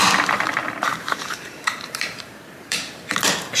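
Makeup compacts clicking and knocking as they are handled and set down on a marble countertop: one sharp knock at the start, then a few light scattered clicks.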